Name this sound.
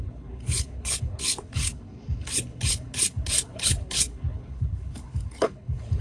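knife sharpening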